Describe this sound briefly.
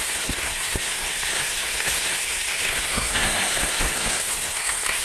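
Pork belly cubes frying in hot oil in a wok.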